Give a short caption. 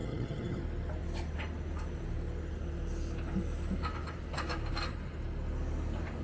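Wheeled excavator's diesel engine running steadily under hydraulic load as the upper structure swings and the boom and arm move.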